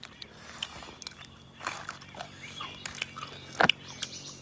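A person chewing grilled bird meat close to the microphone, with scattered sharp crunches; the loudest crunch comes about three and a half seconds in.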